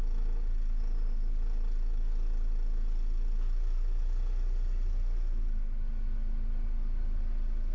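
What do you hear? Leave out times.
MAN Lion's City city bus engine running as the bus creeps forward in traffic, heard from inside the driver's cab.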